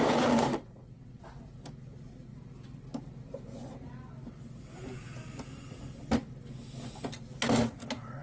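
A brass stuffing tube is handled and slid against a fibreglass boat hull. There is a rough scrape at the start, a few faint clicks and taps, and another short scrape near the end, all over a steady low hum.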